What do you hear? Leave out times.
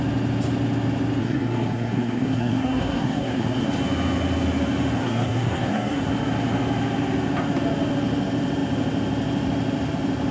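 An engine idling steadily.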